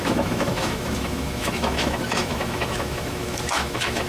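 Red backing liner being peeled off double-sided tape while a rubber window seal is pressed onto the top edge of a car door: faint scattered rustles and soft ticks, with a few short scratchy strokes in the second half.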